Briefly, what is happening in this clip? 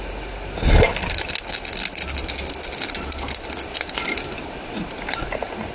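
Juvenile hawfinch working at a clear cup close to the microphone.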